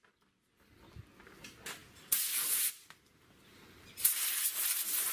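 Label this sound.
rotary tool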